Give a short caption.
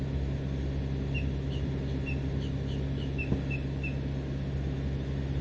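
Parked refrigerated tractor-trailer running with a steady low diesel drone.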